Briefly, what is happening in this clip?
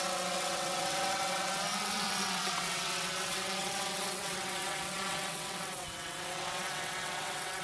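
Multirotor camera drone's propellers buzzing as it hovers.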